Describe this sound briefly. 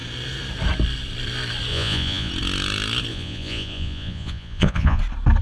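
Side-by-side UTV engine running through mud, its pitch rising and falling as the throttle changes.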